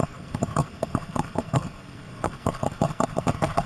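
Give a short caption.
Mountain bike rattling and clattering over a rough trail: bursts of quick sharp knocks as it hits bumps, with quieter coasting stretches between.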